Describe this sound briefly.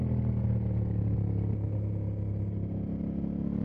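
Honda Africa Twin 1100's parallel-twin engine on the move.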